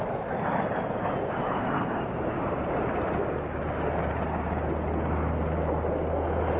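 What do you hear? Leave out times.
A-10 Thunderbolt II's twin TF34 turbofans rushing and whining as the jet flies past.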